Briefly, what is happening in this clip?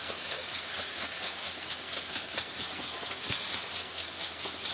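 Rock crusher machinery running with a steady, fast rattle and hiss.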